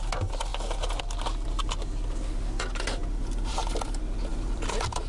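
Takeout food containers being opened by hand: packaging rustling and lids clicking in a quick irregular string of small clicks and crinkles, over a steady low hum.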